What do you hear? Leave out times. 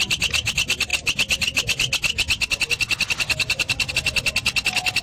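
Walang kecek katydid (bush cricket) stridulating: a steady, fast, even run of high-pitched clicking calls.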